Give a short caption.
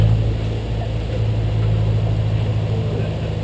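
Steady low hum of a running motor.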